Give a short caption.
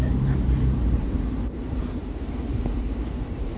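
Underfloor diesel engine of a British Rail Class 144 Pacer railbus, heard as a steady low rumble inside the carriage.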